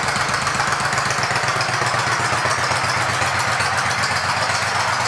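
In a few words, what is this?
motorcycle engine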